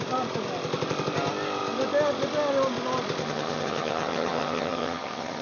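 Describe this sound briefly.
Enduro motorcycle engine running and revving under load as it struggles in deep mud.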